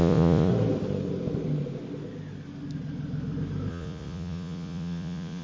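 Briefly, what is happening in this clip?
Turbocharged BMW E36 M3 straight-six running a dyno pull on a Dynapack hub dyno: the revs climb and hold briefly.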